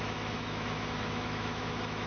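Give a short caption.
Flatbed carrier truck's diesel engine running steadily.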